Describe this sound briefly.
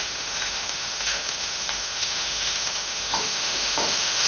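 Raw mango slices and green chillies sizzling in hot oil in a kadai, stirred with a wooden spatula.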